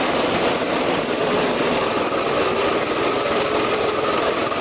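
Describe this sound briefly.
Rental go-kart's engine running hard under the driver while lapping, its pitch rising and falling with the throttle through the corners.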